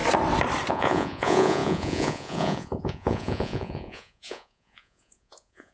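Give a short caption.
Plastic headlight housing being handled and shifted on a wooden workbench.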